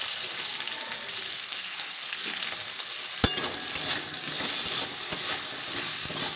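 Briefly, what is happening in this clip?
Eggplant and potato pieces sizzling in hot mustard oil in a metal kadai while being stirred, the spatula scraping over the pan with a couple of sharp knocks.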